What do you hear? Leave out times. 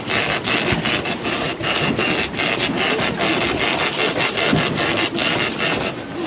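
Fishing reel being cranked hard, its gears and clicker ratcheting in a fast, rapid rhythm.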